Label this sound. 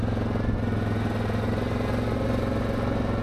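ATV engine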